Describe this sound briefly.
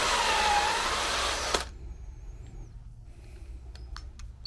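Makita cordless drill spinning a step drill bit to open out the hole in a rubber grommet.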